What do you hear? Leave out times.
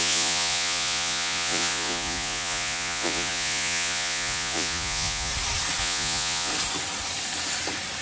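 Beef pieces sizzling in a pot as they are stirred with a wooden spatula, with scattered knocks of the spatula on the pot; the sizzle slowly fades.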